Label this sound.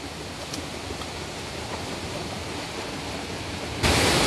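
stream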